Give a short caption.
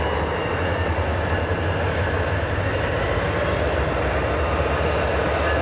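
EMD diesel-electric freight locomotives and their cars rolling slowly past, a heavy steady engine rumble under a high steady whine.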